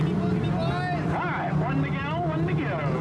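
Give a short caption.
Several Mod Lite race car engines running at low, steady revs as the field paces slowly under caution, with nearby crowd voices over it.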